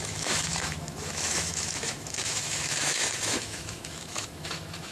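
Plastic bubble wrap crinkling and rustling as it is pulled off a deck of playing cards, with sharp crackles about half a second in and again around three seconds, dying down near the end.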